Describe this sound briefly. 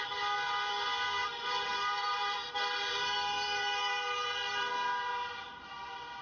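Many car horns honking at once in a celebratory car parade, a dense chorus of overlapping steady horn tones held almost without a break.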